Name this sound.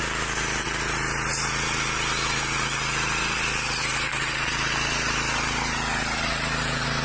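power tiller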